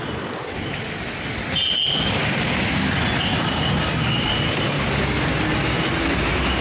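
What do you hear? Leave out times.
Street traffic noise, a steady mix of passing vehicles.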